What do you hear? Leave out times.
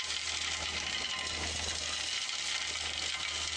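Fatra railway track vacuum machine running: a steady low engine hum under a loud, even hiss of suction, with many small clicks scattered through it.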